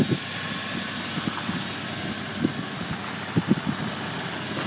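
Steady background hum with a few short, soft low thumps scattered through it.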